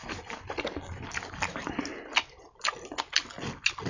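Close-miked wet chewing and lip-smacking of a mouthful of pork and rice: a quick, uneven run of sharp clicks and smacks, with a short pause a little past halfway.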